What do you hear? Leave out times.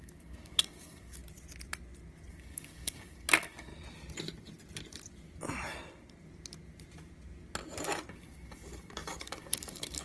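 Plastic action figures handled and posed by hand: scattered sharp clicks and snaps of plastic parts and joints, with a few short scraping rubs, over a steady low hum.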